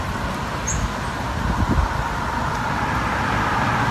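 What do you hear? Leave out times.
A car passing along the street.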